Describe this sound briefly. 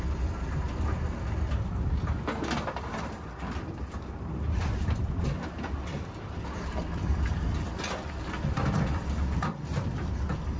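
Crab work boat's engine running steadily, with water rushing along the hull. Over it, scattered clanks and rattles of wire crab pots being handled and emptied.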